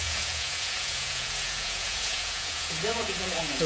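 Chicken pieces sizzling steadily as they fry in a wok over a wood fire.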